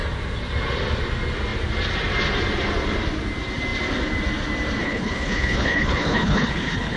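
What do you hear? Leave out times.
Airliner flying low overhead on approach to land.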